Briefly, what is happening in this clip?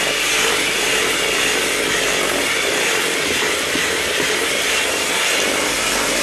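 Electric hand mixer running steadily, its beaters churning flour into creamed butter-and-sugar cookie dough in a metal bowl.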